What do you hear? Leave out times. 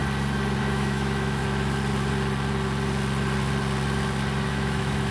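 Kubota GL321 compact tractor's engine running steadily under load while its rear-mounted rotary tiller cuts and churns the turf and topsoil.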